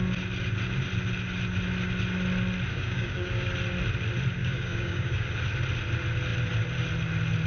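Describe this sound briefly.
Honda CRX race car's engine driven hard, heard from the cabin.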